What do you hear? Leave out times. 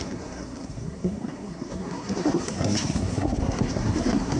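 Small fishing boat under way through choppy sea.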